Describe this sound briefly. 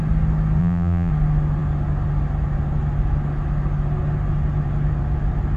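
Car interior driving noise at expressway speed: a steady low engine and road hum under tyre rumble.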